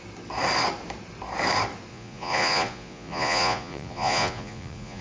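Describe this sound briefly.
Flat hand file rasping over grafted briar wood on a tobacco pipe's shank, taking the graft down by hand to the level of the rest of the shank.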